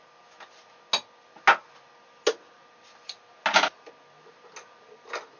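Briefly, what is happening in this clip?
Metal C-clamps being unscrewed and taken off a glued guitar fingerboard: about a dozen irregular clicks, clinks and knocks of metal on metal and wood. The glue has set, so the clamps are being removed.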